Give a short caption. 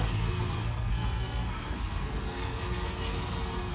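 Steady road noise of a car driving along at speed: a continuous low rumble of engine and tyres, with traffic around it.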